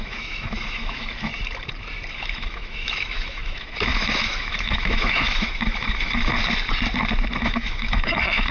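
Water splashing and churning against a boat's hull over the low, steady noise of the boat's engine. About four seconds in it turns suddenly louder and rougher with choppy splashes as a Pacific blue marlin thrashes at the surface right beside the boat, held at the leader for release.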